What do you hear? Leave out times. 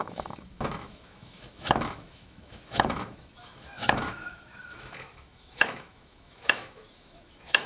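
Kitchen knife chopping taro and carrot on a thick round wooden chopping block.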